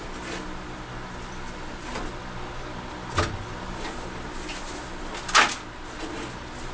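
Knocks and scrapes from hands working in a small glass terrarium, the sharpest about five and a half seconds in, over a steady low hum.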